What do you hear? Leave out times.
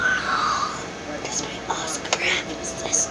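A girl whispering softly, with faint rustling of plush toys being moved.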